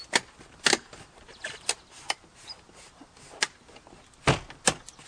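Lippert Thin Shade snap-in window frame being pushed home into the door of a travel trailer, its clips catching: an irregular string of about ten sharp clicks and knocks, the heaviest and deepest coming near the end.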